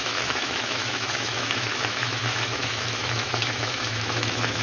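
Chicken pieces sizzling and crackling as they fry in hot fat in a pan, with a steady low hum underneath.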